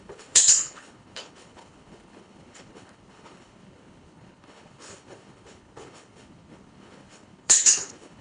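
Dog-training clicker clicked twice, about seven seconds apart, each a sharp double click-clack, marking the moment the dog is in heel position. Faint ticks of a dog's claws on a tiled floor between the clicks.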